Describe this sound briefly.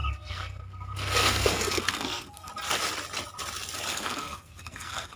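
A small hand hoe digging into dry soil and dead leaves to lift potatoes: repeated scrapes, chops and crunches.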